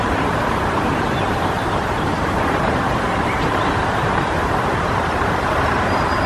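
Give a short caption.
Steady, even background noise with no distinct events, and a few faint, brief high chirps.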